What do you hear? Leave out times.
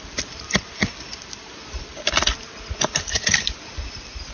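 Knife and bloody hands cutting the tenderloin free from inside a red deer carcass, with faint scattered clicks and crackles of blade and wet meat.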